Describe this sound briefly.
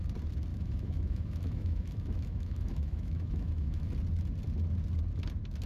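Steady low rumble of a car driving on a wet road, heard from inside the cabin, with rain on the car and a few scattered sharp taps.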